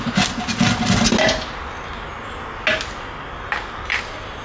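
Steel gears and shafts of a Peugeot BE4 gearbox clinking and knocking against each other and the aluminium casing as the shaft cluster is handled: a quick run of clinks in the first second and a half, then three single clicks.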